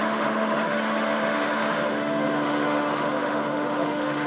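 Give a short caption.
Bell 47G2 helicopter, with its 260 HP Lycoming piston engine and main rotor, hovering low and turning in place.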